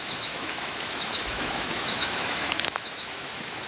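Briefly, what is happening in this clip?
Heavy rain falling steadily: a dense hiss with scattered sharp ticks of drops striking nearby surfaces.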